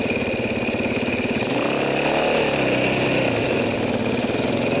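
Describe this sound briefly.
2010 Husaberg FX450's four-stroke single-cylinder engine running as the dirt bike is ridden, revving up and easing off again and again.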